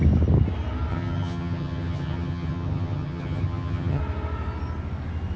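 Diesel train engine running with a steady low drone, with wind buffeting the microphone for the first moment.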